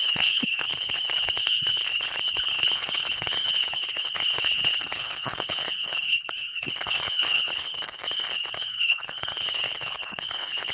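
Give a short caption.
A 750-shot firework barrage firing shot after shot without a break: a steady, wavering whistle with many rapid pops and crackles over it.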